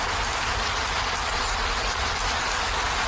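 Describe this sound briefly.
Steady hiss, like rain or background noise.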